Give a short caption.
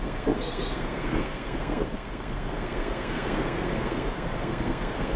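Motorbike ride through city traffic, heard from the pillion seat: steady engine and road noise from the bike and the traffic around it, with wind buffeting the microphone.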